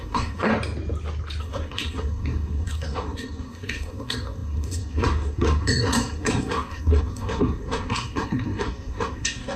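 Two people eating curry soft tofu stew: faint chewing, with many short clicks of spoons tapping and scraping against the bowls.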